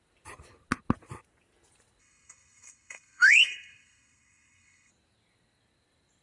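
A person gives one short, loud, rising whistle to call a dog, about three seconds in. Two sharp clicks come just after half a second in.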